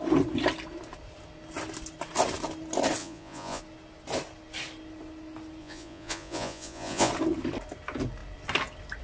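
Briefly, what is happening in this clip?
Scattered knocks, clatters and scrapes of plastic garden pots and a plastic wicker-style hamper being picked up, moved and set down, over a faint steady hum.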